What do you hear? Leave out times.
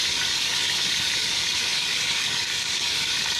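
Whole trout frying in a metal pot over a wood fire.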